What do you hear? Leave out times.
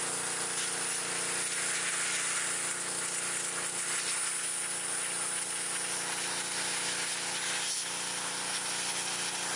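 Pressure washer running, its jet spraying steadily against a car's windshield trim: an even hiss over the steady hum of the machine's motor and pump.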